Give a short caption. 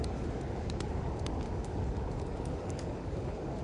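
Snowstorm wind blowing steadily with a deep rumble and a faint whistling howl, over a wood fire's sparse crackles and pops.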